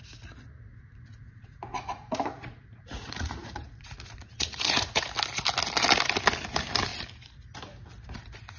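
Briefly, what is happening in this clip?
Wax-paper wrapper of a 1987 Donruss baseball card pack being torn open and crinkled by hand.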